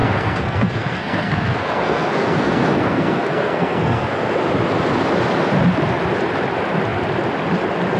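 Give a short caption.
Whitewater rapids rushing and splashing loudly and steadily around a canoe running through them.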